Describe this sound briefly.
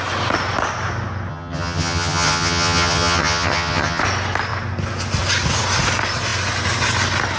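Fireworks going off in a continuous run: shots bursting into a dense crackle of popping, glittering stars.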